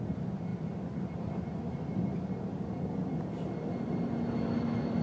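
A coal train's open hopper cars rolling past, followed by a BNSF EMD SD70ACe diesel locomotive whose engine hum comes in about three and a half seconds in as it draws alongside. Wind buffets the microphone throughout, adding a heavy rumble.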